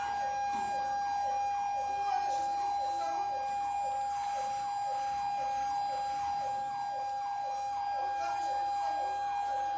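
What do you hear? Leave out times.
Fire truck sirens.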